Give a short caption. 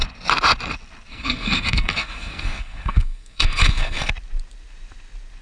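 Water splashing as a hooked catfish thrashes at the surface, mixed with scraping and sharp knocks close to the microphone.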